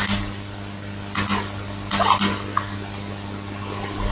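A handful of sharp clicks from a computer mouse and keyboard, coming in small groups of two or three, over a faint steady electrical hum.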